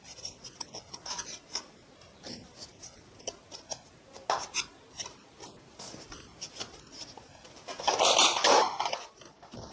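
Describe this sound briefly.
Small plastic clicks and knocks as foam darts are pushed one by one into the drum of a plastic toy dart blaster.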